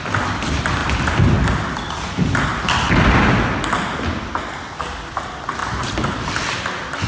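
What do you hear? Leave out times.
Table tennis rally: the celluloid ball clicking back and forth off the paddles and the table in quick succession.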